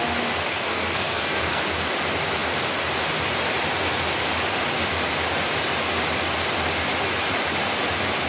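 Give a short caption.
Rain falling steadily, a dense, even hiss.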